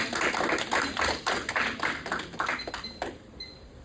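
Audience applauding with hand claps; the clapping thins out and stops about three seconds in.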